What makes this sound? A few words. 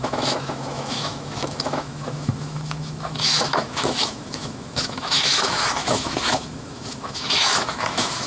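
paper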